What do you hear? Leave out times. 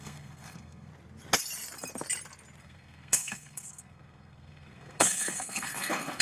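Glass smashing on a pile of junk.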